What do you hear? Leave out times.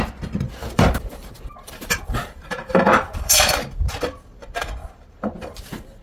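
Ceramic floor tiles being handled: sharp clacks and knocks as tile pieces are set down on concrete and against other tiles, with scraping as they are slid into place.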